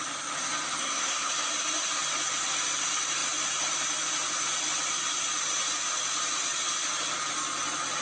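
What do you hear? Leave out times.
Band saw running steadily while timber is fed through it: a continuous machine noise.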